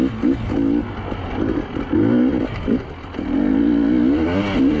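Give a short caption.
A KTM 300 EXC two-stroke single-cylinder enduro engine being ridden on a trail, its note rising and falling as the throttle is opened and closed, with frequent short dips where the throttle is shut.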